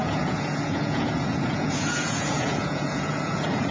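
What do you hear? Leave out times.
Heavy diesel engines of an excavator and a dump truck running steadily under work, with occasional clanks of the bucket and machinery.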